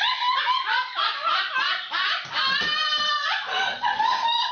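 High-pitched laughter: rapid giggling that rises into a longer squeal about three seconds in.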